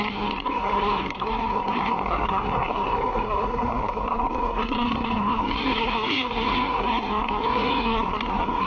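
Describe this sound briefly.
Motocross dirt bike engine, heard loud and close from a camera on the bike, revving up and falling back over and over as the rider accelerates, shifts and backs off around the track.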